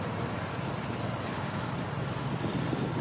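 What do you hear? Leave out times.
A motor vehicle running steadily: a constant low engine hum over road and wind noise.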